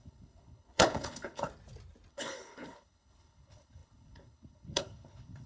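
A splitting axe strikes a log about half a second in, and the split pieces clatter down. About a second later firewood rattles as pieces tumble onto the pile, and near the end a single sharp knock of wood on wood is heard.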